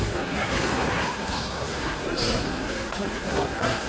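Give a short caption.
Gloved punches and kicks landing in kickboxing sparring.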